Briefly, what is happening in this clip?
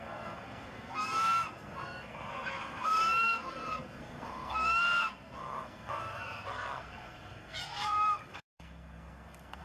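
Geese honking repeatedly.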